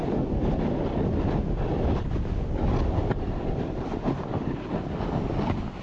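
A snowboard sliding and carving fast down steep snow, a steady scraping hiss of the board's edges through the snow, with wind rumbling on the microphone.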